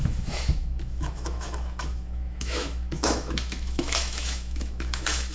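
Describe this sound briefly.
Cardboard rustling and scraping in bursts as a sealed trading-card box is slid out of a cardboard shipping case and set down.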